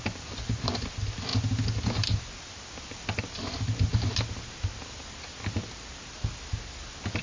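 Computer keyboard typing: irregular keystrokes and clicks at uneven spacing, tapering to a few scattered clicks later on.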